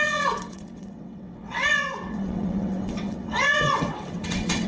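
A cat meowing three times, about two seconds apart, each meow a short call that rises and falls in pitch, over a steady low hum.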